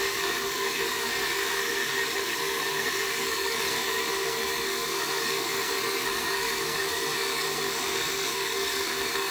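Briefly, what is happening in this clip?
Flow bench running steadily, its motors pulling about 338 cfm of air through a ported LS1 cylinder head's intake port. A loud, even rush of air with a constant hum.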